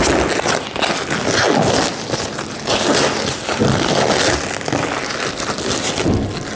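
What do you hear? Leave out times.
Crinkly protective wrapping being peeled off a new car's roof and crumpled up by hand: irregular crinkling and rustling.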